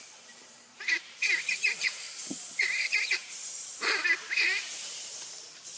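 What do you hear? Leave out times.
Macaques calling: a run of short, high-pitched calls in quick, irregular bunches, sometimes several close together.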